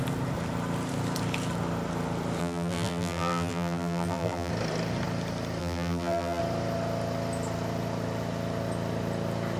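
An engine running steadily at constant speed, a low hum with an even, unchanging pitch. A higher steady tone joins about six seconds in, and there are a few faint clicks.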